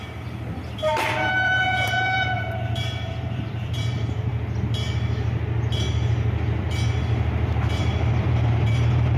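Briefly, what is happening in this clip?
Two diesel locomotives hauling a track-renewal train approach at speed; their engines' low rumble grows steadily louder as they near.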